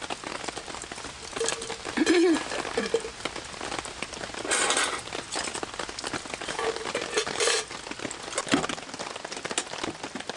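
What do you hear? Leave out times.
Steady rain pattering on a camping tarp, with a few brief rustles and knocks of dishes being handled and wiped dry.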